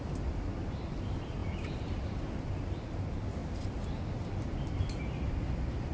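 Outdoor ambience: a steady low rumble on the microphone, with a few faint bird chirps and scattered light clicks.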